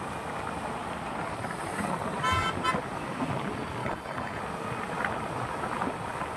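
Steady road traffic noise, with a vehicle horn honking once, briefly, about two and a half seconds in.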